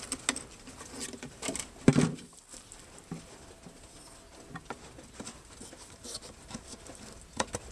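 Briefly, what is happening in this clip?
Rain pattering, with irregular knocks, clicks and rustles from a hand moving through rusted metal parts and wiring.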